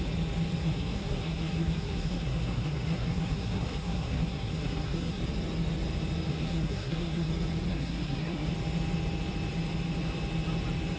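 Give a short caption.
Robinson R66 Turbine helicopter in cruise, heard from inside the cockpit: a steady low rotor beat with several thin, steady whining tones above it.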